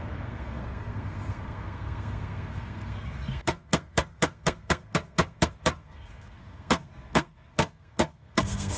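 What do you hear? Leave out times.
320-grit sandpaper wrapped around a sponge, rubbed by hand over a car's painted steel body panels: a continuous run of quick back-and-forth sanding strokes.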